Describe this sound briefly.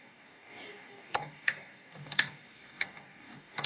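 Computer keyboard keys tapped in irregular clusters as code is typed.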